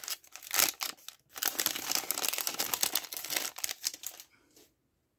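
A plastic cellophane wrapper on a trading-card pack crinkling and crackling as it is torn open and pulled off the cards. It stops about four seconds in.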